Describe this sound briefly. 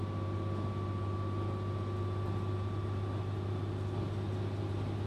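Steady drone of a JR Shikoku 1000 series diesel railcar's engine.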